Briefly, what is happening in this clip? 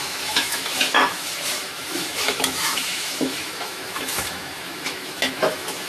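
Gujia deep-frying in oil in a metal kadhai, a soft sizzle, with sharp clicks and scrapes of a perforated metal slotted spoon against the pan as the fried pieces are lifted out.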